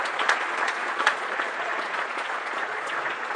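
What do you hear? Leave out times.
Audience applauding: many hands clapping steadily, a dense patter of claps.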